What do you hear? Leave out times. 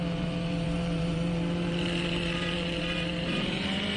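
Modified performance cars' engines at full throttle in a roll race, heard from inside one of the racing cars. Engine pitch climbs and falls back at gear changes, over a strong high hiss of wind and road.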